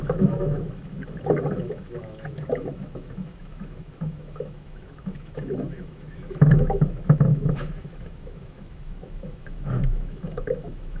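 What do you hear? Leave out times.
Small aluminium fishing boat on a lake: water slapping against the hull.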